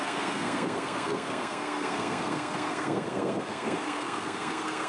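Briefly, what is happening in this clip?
Diesel engine of a loaded Hino 12-wheel dump truck running under load as it drives slowly off over a rough dirt track.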